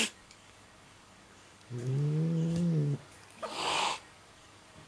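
An angry white cat guarding its toy mouse: a hiss right at the start, then one low, drawn-out growl about two seconds in lasting just over a second, then another short hiss.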